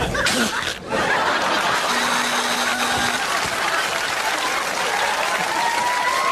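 Studio audience applauding and laughing: a steady wash of clapping after an abrupt break about half a second in.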